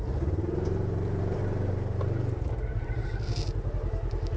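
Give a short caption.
Polaris side-by-side UTV engine running at low throttle while crawling over rocks.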